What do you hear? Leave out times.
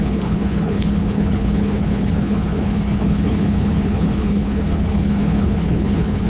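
Inside a medium-size city bus on the move: the engine's steady drone and low road rumble, with a few faint clicks.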